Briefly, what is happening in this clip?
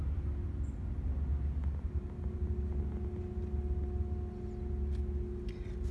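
Steady low rumble throughout, with a faint steady hum over it.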